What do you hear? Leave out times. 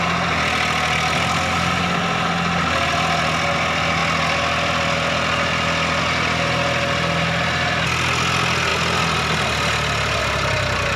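A vehicle engine running at a steady pitch.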